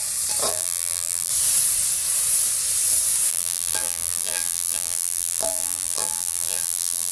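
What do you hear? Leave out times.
Onions and mushrooms sizzling as they fry in oil in an aluminium pan, with a metal ladle clinking and scraping against the pan as they are stirred.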